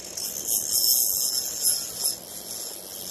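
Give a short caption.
Boat engine running steadily, with wind and sea noise, on a charter boat shark fishing.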